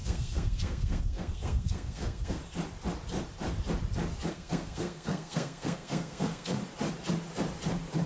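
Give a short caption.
A steam locomotive passing at speed.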